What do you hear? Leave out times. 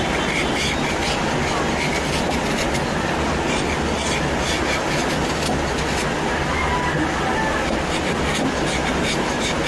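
Small kitchen knife shaving strips off a raw carrot held in the hand: a faint, irregular run of short crisp scrapes and snicks.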